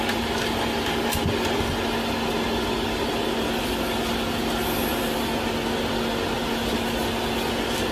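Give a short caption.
Steady hum of a running electric fan.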